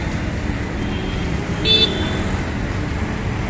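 Steady rumble of street traffic, with a short vehicle horn toot about one and a half seconds in.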